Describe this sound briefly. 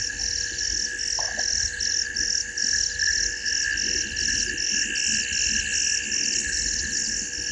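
Night chorus of calling insects and frogs: an evenly pulsing high trill over a steady, lower, continuous drone, with a few brief faint chirps now and then.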